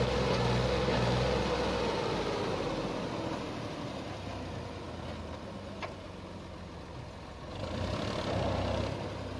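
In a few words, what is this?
tractor engine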